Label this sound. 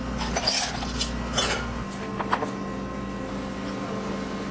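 glassware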